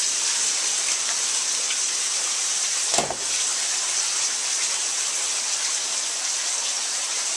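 Tropical-storm rain falling steadily, a dense even hiss, with a single thump about three seconds in.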